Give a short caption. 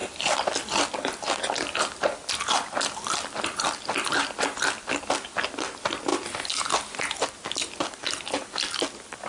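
Close-up crunching and chewing of a fried potato-cube-crusted corn dog with whole mozzarella: a dense run of crisp crackles as the fried crust is bitten and chewed.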